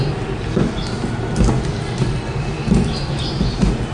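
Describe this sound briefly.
Handling a tape-sealed cardboard tube and a plastic box cutter on a wooden table.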